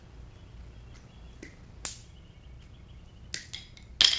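Side cutters snipping the thin wires of an AC adapter's transformer: a few sharp snaps, the loudest about three and a half seconds in.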